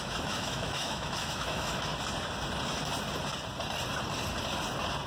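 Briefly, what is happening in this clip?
Empty freight cars, hopper cars and boxcars, rolling past on steel wheels: a steady noise of wheels running on the rails.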